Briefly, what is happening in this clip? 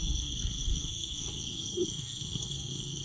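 Night chorus of crickets and other insects trilling steadily at several high pitches, stepping up abruptly in loudness a couple of times.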